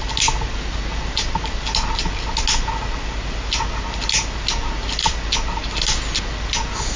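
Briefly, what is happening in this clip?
A cable's jack plug being pushed into and pulled out of the Logitech Z213 control pod's audio jack again and again, a string of sharp, irregular clicks. This works freshly applied contact cleaner into the jack's intermittent, high-resistance contacts.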